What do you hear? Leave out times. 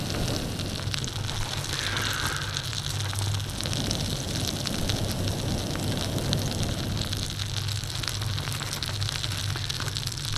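Small wood campfire of stacked sticks crackling and hissing as it catches from embers, with a few sharper pops, while a person blows into the embers in long breaths to get it burning.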